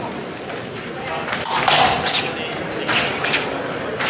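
Sharp clicks and knocks from an épée bout, the two loudest close together about one and a half seconds in, with a few lighter ones after, over voices in a large hall.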